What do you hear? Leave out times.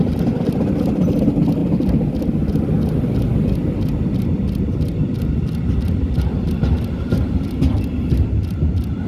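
A train arriving at a station platform.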